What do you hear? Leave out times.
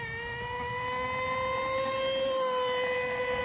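Losi 8IGHT nitro RC buggy's two-stroke glow engine at full throttle, geared with a 14-tooth clutch bell.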